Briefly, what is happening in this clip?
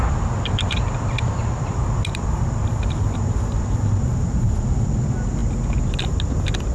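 Steady outdoor ambience with a constant high insect drone and a low rumble, broken by a few sharp clicks and small ticks of plastic Lego Technic pieces being pressed and fitted together.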